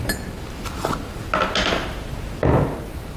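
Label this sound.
metal objects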